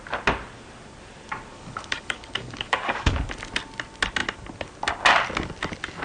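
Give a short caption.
Small test blocks of the Minnesota Spatial Relations Test clicking and clattering as they are picked up and set into the board one after another. The knocks are irregular, with a few quicker, louder clusters.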